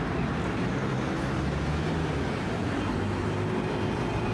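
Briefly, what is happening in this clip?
Busy city-street traffic: a steady wash of cars passing and idling in heavy traffic.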